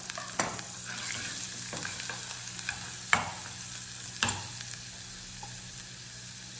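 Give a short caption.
Chopped onion frying in hot lard in a small metal saucepan, sizzling steadily, while a metal ladle stirs it and knocks sharply against the pan a few times.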